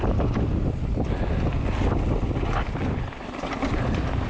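Wind rushing over the camera microphone as a mountain bike rides fast down a dirt trail, with tyre rumble and frequent short rattles and knocks from the bike over rough ground. The rush eases briefly about three seconds in.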